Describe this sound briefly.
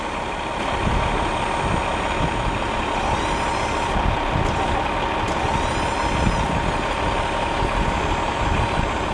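2006 Ford F450 bucket truck's 6.8-litre V10 engine running, with a steady whine over it.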